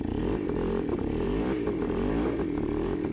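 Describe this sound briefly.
Voskhod 3M-01 motorcycle's small two-stroke single-cylinder engine running loud, its pitch rising and falling as it is ridden hard through deep mud.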